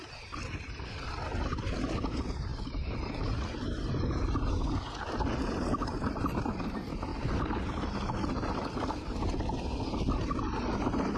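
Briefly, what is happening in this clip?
Wind rushing over the camera microphone with the rumble and rattle of a Santa Cruz Nomad mountain bike's tyres over a rough trail.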